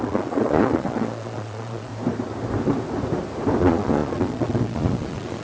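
Heavy rain pelting down, a dense crackle of drops that starts abruptly, with a steady low hum underneath.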